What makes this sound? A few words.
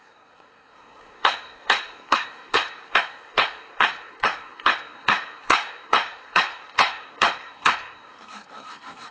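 woodworking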